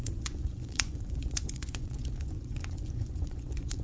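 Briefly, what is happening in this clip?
Fire burning in a fireplace: a steady low rumble of flames under frequent small crackles and pops. A few sharper pops stand out.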